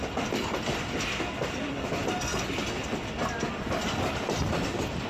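Passenger train coaches' wheels running over the rails: a steady rumble and clatter with quick clicks over the rail joints.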